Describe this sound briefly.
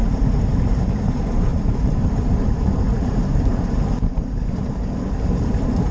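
Wind buffeting the microphone of a bike-mounted action camera, a steady, bass-heavy rumble mixed with road noise from a road bike riding at speed.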